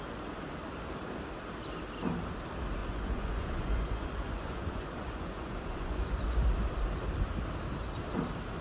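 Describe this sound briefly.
Freight train hopper wagons rolling over a steel girder railway bridge: a steady rumble of wheels on rails, with a couple of clunks as wheels pass over the track.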